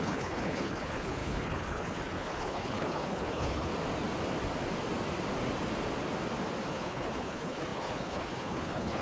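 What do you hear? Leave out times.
Steady rushing noise of water at a canal sluice weir, mixed with wind on the microphone.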